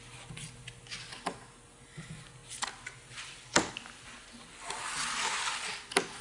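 Playing cards being dealt and handled on a tabletop: a run of light taps and slaps, the sharpest about three and a half seconds in, with a longer rustling slide of cards near the end.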